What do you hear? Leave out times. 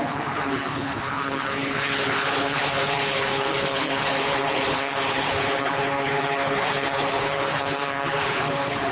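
Small multirotor drone hovering, a steady many-toned propeller whine. Its higher hiss sweeps up and down for a while as it shifts position.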